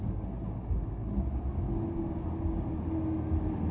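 A Sonalika 750 tractor's diesel engine running hard under load as it pulls four fully loaded trolleys, heard as a steady low rumble along with the trolleys rolling past. A steady higher note joins about halfway through.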